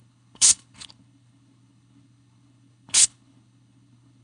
Spray sound. You can use it in your foley projects. Recorded on Logic Pro X with Rode NTG-3 and Audient iD4. EQ was applied to lower frequencies only to reduce noise.
deodorant, spray, spraying